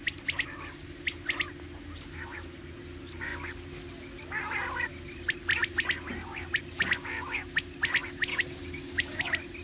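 Common quail calling: repeated groups of short, sharp, high-pitched notes in quick bursts, with a rougher, noisier call about four and a half seconds in. A steady low hum runs underneath.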